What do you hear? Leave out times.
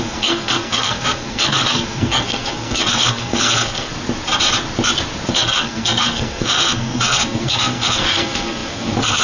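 Pencil scratching on paper as cursive letters are written, in quick runs of short strokes with brief pauses between them.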